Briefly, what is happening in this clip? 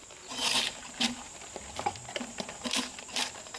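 Drawknife debarking a log.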